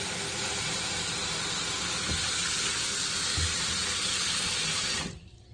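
Bathroom sink faucet running, its stream of hot water splashing into a small plastic tub as it fills. The flow cuts off suddenly about five seconds in.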